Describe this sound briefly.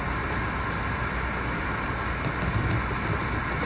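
Chip-carving knife slicing into wood.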